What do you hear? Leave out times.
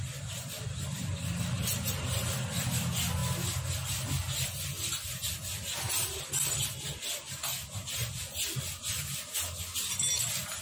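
Hand tools scraping and rubbing on a motorcycle engine's metal casing during assembly, with many irregular short clicks and scratches.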